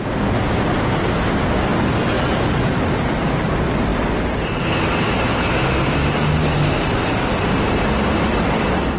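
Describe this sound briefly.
Steady ambient noise of road traffic and a station building's surroundings, with no clear single event; its character changes several times between shots.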